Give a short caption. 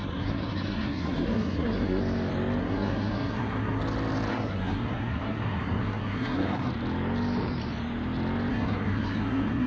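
Can-Am Outlander XT-P ATV's V-twin engine running under hard throttle at speed, its pitch repeatedly rising and falling as the rider opens and eases the throttle, over a steady rush of wind and trail noise.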